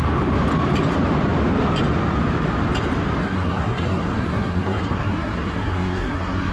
Soundscapes > Urban
Straßengeräusche am Wiener Gürtel bei der Währingerstraße - Street noise on Vienna’s Gürtel near Währingerstraße
Autos fahren am Wiener Gürtel auf Höhe Währingersrtraße an einer Ampel vorbei. Im Hintergrund hört man eine U-Bahngarnitur der Linie U6 in die Station einfahren. Für Sehbehinderte Menschen hört man das Geh- bzw. Stoppsignal der Fußgängerampel. Autos fahren über den Wiener Gürtel. Straßenlärm. Cars pass a traffic light on Vienna’s Gürtel at the level of Währingerstraße. In the background, a subway train of line U6 can be heard entering the station. For visually impaired pedestrians, the walk/stop signal of the pedestrian traffic light is audible. Cars continue to drive along the Vienna Gürtel. Street noise.
Travel, Street, Road, Passing, Public, Cars